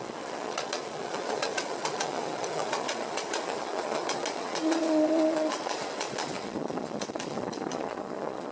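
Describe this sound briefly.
Passenger train running past on the seaside line, its wheels clicking steadily over the rail joints.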